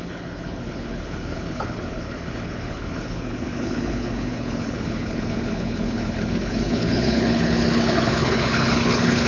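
New Flyer XDE40 diesel-electric hybrid bus pulling away and driving past, its engine and drive hum growing steadily louder, loudest near the end.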